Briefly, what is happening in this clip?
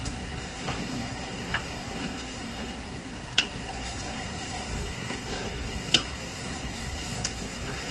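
Egg burgers frying on a multi-cup griddle pan.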